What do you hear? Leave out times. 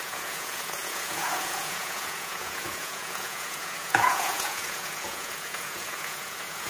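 Sliced okra and onions frying in oil in a metal kadai, sizzling steadily as a spatula stirs in the spices.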